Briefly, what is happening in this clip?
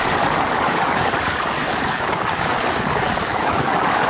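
Wind buffeting the microphone of a moving vehicle, a steady gusting rush over road and engine noise.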